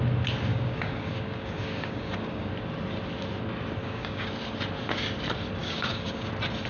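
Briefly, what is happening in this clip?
A sheet of paper being folded and creased by hand on a tabletop: soft rustling with scattered crinkles.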